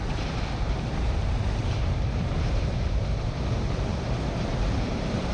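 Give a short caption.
Car driving at road speed, heard from a camera over its bonnet: steady wind rush on the microphone over a low rumble of engine and tyres, with no gear changes or sharp events.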